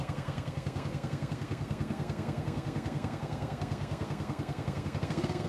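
A steady, low mechanical drone that pulses rapidly, about ten beats a second, easing into a smoother hum near the end.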